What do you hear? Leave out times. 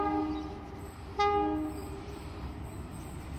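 Air horn of diesel locomotive Alco 4490 sounding two blasts of a multi-tone chord as the train approaches.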